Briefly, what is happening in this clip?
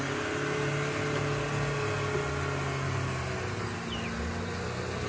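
Off-road vehicle engine running steadily at moderate revs.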